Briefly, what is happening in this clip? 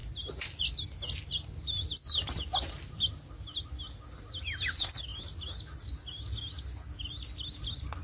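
Small birds chirping and twittering steadily in the background, with a few sharp clicks scattered through and a low rumble underneath.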